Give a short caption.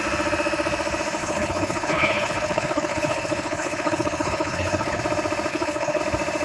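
Homemade air compressor running: a small electric motor belt-driving a compressor pump, giving a steady whine.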